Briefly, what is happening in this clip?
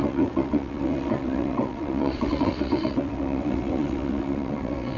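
Fireworks bursting and crackling in dense, rapid succession, a continuous rattle of small pops, heard through a television's speakers.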